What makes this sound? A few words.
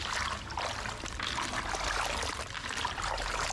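water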